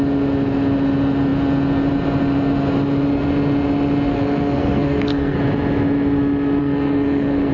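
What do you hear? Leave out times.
Engine and propeller of a radio-controlled scale de Havilland Tiger Moth running in flight, heard from on board as a steady drone.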